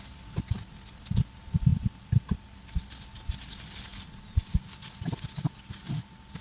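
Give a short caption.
Irregular light taps and knocks as chopped banana-peel pieces drop into a frying pan and onto a tabletop, with a faint steady tone underneath.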